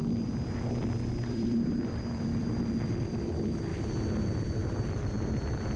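Small solar-powered model airplane in flight, heard from its onboard camera: loud wind rushing over the microphone, with the electric motor and propeller giving a thin, steady high whine that dips slightly in pitch about four seconds in, and a lower buzz that comes and goes.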